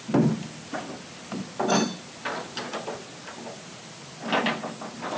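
Scattered knocks and clatter of kayak-rack hardware being handled at a pickup's tailgate: a sharp knock about half a second in, another about two seconds in, and a run of clatter near the end.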